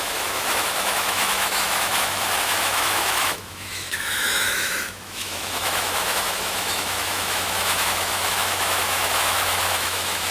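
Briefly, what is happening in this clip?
A person blowing long, steady breaths onto a smouldering ember under a tuft of sheep's wool to coax it into flame.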